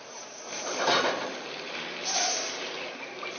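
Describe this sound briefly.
Air brakes of a heavily loaded log truck hissing in three short bursts, each with a brief squeal.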